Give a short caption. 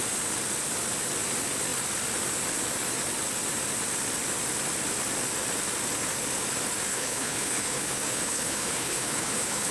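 Gas-engine-driven portable bandsaw mill running under load as its blade saws a slab off a white ash log: a loud, even, unchanging noise with a strong high hiss.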